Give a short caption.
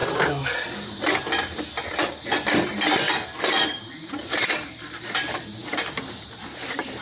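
Metal hand tools clinking and knocking against metal in irregular bursts as a bolt is worked loose.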